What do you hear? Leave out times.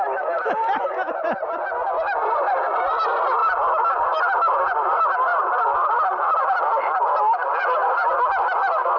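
A large flock of geese honking in a dense, unbroken chorus.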